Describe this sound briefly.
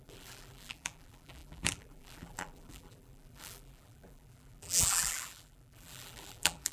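Small LEGO plastic plates handled and pressed together by cotton-gloved fingers.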